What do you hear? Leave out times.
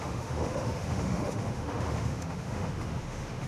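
Jeep driving along a rough, potholed dirt track.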